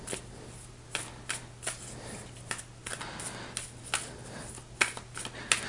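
A deck of tarot cards being shuffled and handled: a faint, irregular string of soft card flicks and taps. A faint steady low hum runs underneath.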